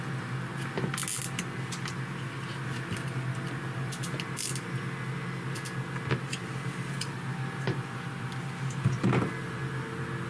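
Small clicks, taps and short scraping rustles of hands handling and fitting small drone parts, with a louder knock near the end, over a steady low hum.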